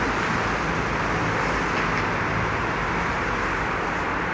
Urbanstraße, Berlin, Deutschland - Soundwalk Urbanstrasse
Soundwalk: Along Urbanstrasse until Graefestrasse
Friday afternoon, sunny (0° - 3° degree)
Entlang der Urbanstrasse bis Graefestrasse
Freitag Nachmittag, sonnig (0° - 3° Grad)
Recorder / Aufnahmegerät: Zoom H2n
Mikrophones: Soundman OKM II Klassik solo